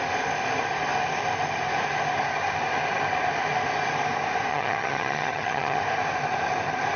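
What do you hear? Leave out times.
Propane forge burner roaring steadily while steel heats.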